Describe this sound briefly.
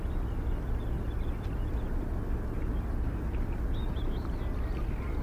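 Steady low outdoor background rumble, with small birds chirping briefly now and then.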